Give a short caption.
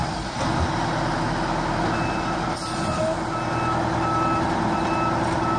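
Oshkosh M1070 tank transporter's diesel engine working under load as it hauls a lowboy trailer through mud.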